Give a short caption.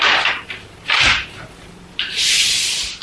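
Paper and handling sounds from a sheet of paper on a table.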